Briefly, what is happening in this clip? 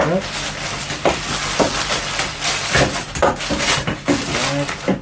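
Thin plastic packaging bag crinkling and rustling as a camera tripod is pulled out of it, with scattered sharp clicks and knocks of the tripod being handled on a wooden table.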